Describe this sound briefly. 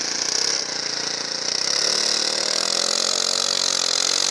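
Leshy 2x2M two-wheel-drive minibike's small engine revving up and down under changing throttle as it rides through deep snow.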